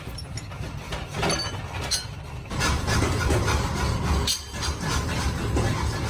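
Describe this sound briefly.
Flywheel-driven mechanical power press running with a steady motor hum.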